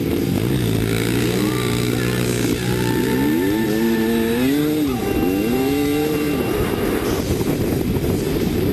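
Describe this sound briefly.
Dirt bike engine revving up and down as the bike pulls away and rides over sand.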